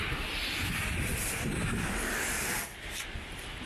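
Wet city-street ambience: a steady hiss of traffic on the wet road over a low rumble, dropping a little in level about three seconds in.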